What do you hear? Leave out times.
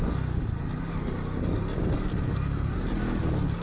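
Racer moped engine running under load in a low gear over a bumpy track.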